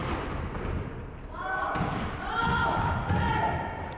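Basketball bouncing on a hardwood gym floor: a few thuds, echoing in the large hall.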